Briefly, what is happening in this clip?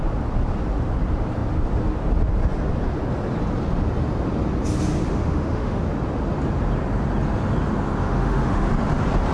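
Road traffic noise: a steady rumble of engines and tyres, swelling as cars pass close by.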